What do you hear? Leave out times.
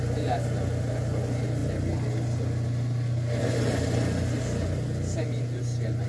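Horizontal masticating juicer running with a steady low motor hum as produce is pushed down the chute and ground by the auger.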